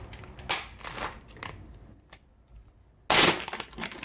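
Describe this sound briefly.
Plastic packaging crinkling and being torn open.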